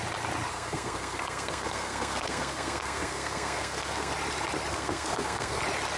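Motor vehicle on the move: a low, steady engine drone with frequent irregular sharp clicks and rattles over it, typical of riding a rough road.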